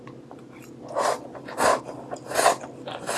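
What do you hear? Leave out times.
Close-up mouth sounds of someone eating instant stir-fried noodles.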